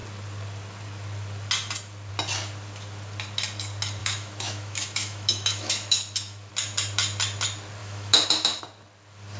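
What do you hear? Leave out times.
Metal slotted spatula scraping and tapping against a black wok while stirring a simmering sauce.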